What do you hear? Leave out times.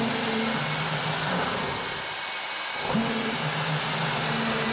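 Mi-2 helicopter's GTD-350 turboshaft engine on start-up. The electric starter spins the rotor up with a thin whine that rises steadily in pitch.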